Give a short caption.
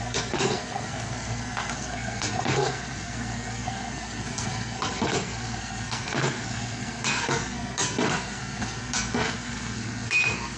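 A metal cooking utensil knocking and scraping against a metal cooking pot while food is stirred.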